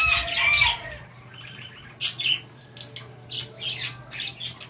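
Birds calling: a loud pitched call in the first second, then scattered short chirps, over a faint low steady hum.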